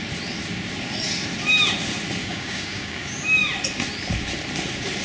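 Two short animal calls about two seconds apart, each a brief rise-and-fall pitched cry, over a faint steady background with a few soft high chirps.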